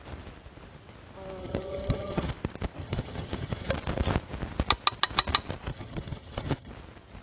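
Metal spoon scraping and knocking against a tin can of soup, with a quick run of sharp ringing taps on the metal about four and a half seconds in. A short hummed note of a voice comes about a second in.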